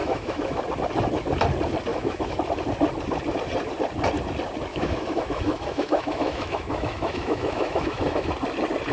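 Water gurgling and splashing against a boat's hull on a calm fjord, a steady wash of noise. Two sharp knocks come through it, about one and a half seconds in and again about three seconds later.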